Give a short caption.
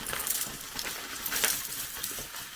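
Dry breakfast cereal flakes poured from a foil-lined pouch into a glass bowl: a continuous rattling patter of flakes landing on the glass, with a few sharper clicks along the way.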